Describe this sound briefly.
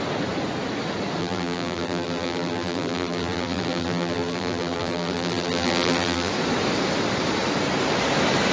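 Heavy storm surf in a cyclone: a continuous rush of breaking waves crashing against a pier, mixed with wind.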